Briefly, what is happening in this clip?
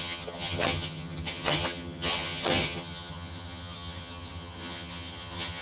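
Cut sugarcane stalks dropped onto a pile of stalks on dry soil, clacking against each other.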